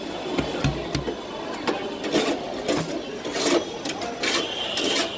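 Two metal spatulas chopping and scraping ice cream mix on a cold steel pan: a fast, irregular run of metal clacks and scrapes, with a few dull thuds about a half to one seconds in.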